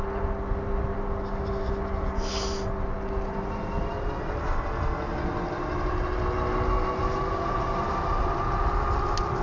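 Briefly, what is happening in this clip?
Riding a Super73 electric fatbike: wind rushing over the microphone.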